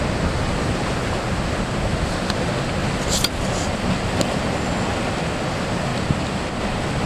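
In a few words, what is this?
rapids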